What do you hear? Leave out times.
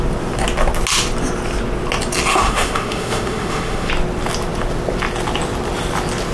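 A person chewing and biting food close to the microphone, with a few sharp mouth clicks.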